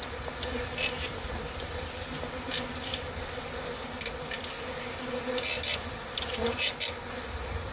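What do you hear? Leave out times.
Newly settled honeybee swarm buzzing: a faint, steady hum of many wings, with scattered short ticks through it.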